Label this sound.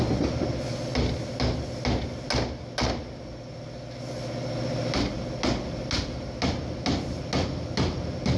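hammer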